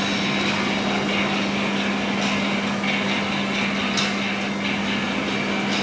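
Aircraft engine running at a steady drone with a constant low hum.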